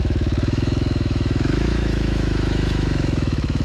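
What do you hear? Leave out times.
Single-cylinder four-stroke engine of a 2009 KTM 530 EXC enduro bike under way on a trail, its revs climbing and dropping again and again.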